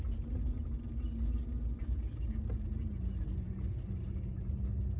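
Bus engine and road rumble heard from inside the moving vehicle: a steady low rumble with an engine hum that drops slightly in pitch about three seconds in.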